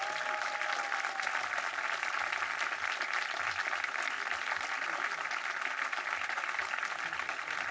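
Theater audience applauding steadily as gift blankets are presented on stage, the clapping swelling in just at the start and holding throughout.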